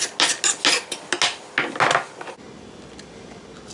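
Chef's knife chopping bell peppers on a wooden cutting board: about a dozen sharp, uneven knocks that stop a little over halfway through.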